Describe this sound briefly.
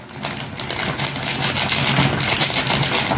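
A wooden spatula clattering and scraping against a metal cooking pot in a few sharp knocks.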